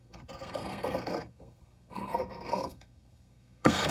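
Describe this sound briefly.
Fabric scissors cutting through sewn cotton quilt fabric in two long rasping strokes, trimming a strip even and straight.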